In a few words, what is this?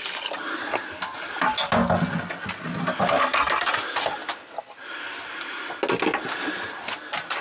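water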